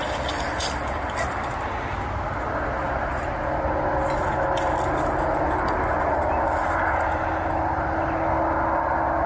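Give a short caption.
Steady outdoor background noise.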